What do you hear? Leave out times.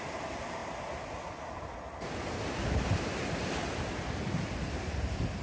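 Sea surf washing on the beach, with wind buffeting the microphone in gusts.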